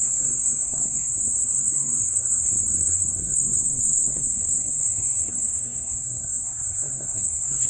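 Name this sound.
cricket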